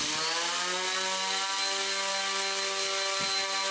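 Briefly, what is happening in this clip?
Hexacopter's six brushless motors spinning up under load, their propellers flipped upside down, during a compassmot interference test.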